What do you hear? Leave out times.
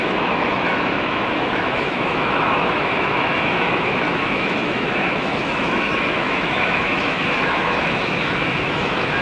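Jet engines of a Raya Airways cargo jet moving along the runway.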